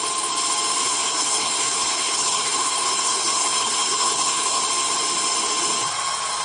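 CNC lathe running an automatic roughing cycle, turning a metal shaft: steady spindle-motor whine with a fixed tone under the cutting noise. Near the end the lower cutting noise drops away and a higher hiss comes in as the pass changes.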